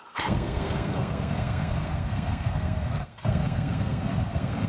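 Backpack flamethrower firing: a loud rushing blast of burning fuel starts about half a second in, cuts out briefly just past three seconds, then a second long blast follows.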